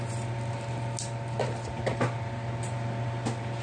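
A steady low electrical hum with a few faint higher tones runs throughout. About five short, light clicks and rustles come over it as the ceiling fan's lead wires are handled and twisted together by hand.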